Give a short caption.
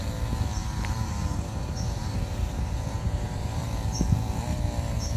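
A small engine running steadily with a slightly wavering hum over a low rumble.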